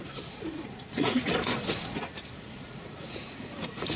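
Domestic pigeons cooing, with a brief burst of loud clattering knocks a little over a second in.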